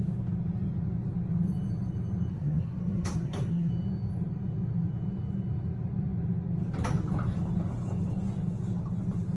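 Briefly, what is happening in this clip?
Elevator car travelling between floors, with a steady low hum and a few sharp clicks along the way.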